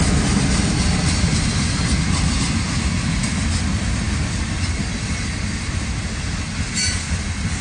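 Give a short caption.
Freight cars of a long train rolling slowly through a grade crossing: a steady low rumble with the clack of wheels over the rail joints.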